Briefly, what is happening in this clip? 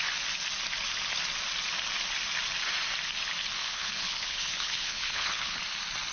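Whole fish sizzling in hot oil in a frying pan.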